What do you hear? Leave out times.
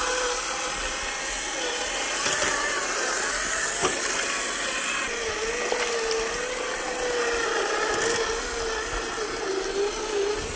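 Electric motor and steel-gear gearbox of an RC scale rock crawler (Xtra Speed XS01, 550 21T brushed motor) whining, its pitch wavering up and down, over a steady hiss of running creek water.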